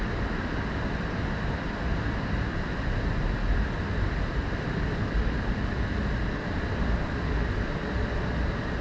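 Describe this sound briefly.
Steady background noise: a constant low rumble with a faint hiss above it and no distinct events.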